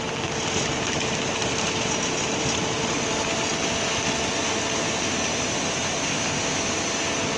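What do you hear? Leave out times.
GRIMME potato conveyor running steadily: a constant mechanical rattle with a faint steady hum. Scattered clatters as potatoes and soil tumble along the belts.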